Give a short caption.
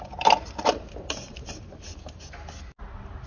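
Hand tools clinking and clicking as they are handled, among them a torque wrench, over a steady low workshop hum.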